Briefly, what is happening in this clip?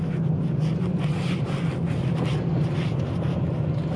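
Car running at low speed, heard from inside the cabin: a steady low engine and road drone.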